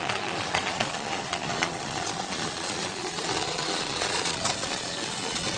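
Battery-powered Plarail toy trains running on plastic track: a steady small-motor whir with the rattle of wheels on the rails.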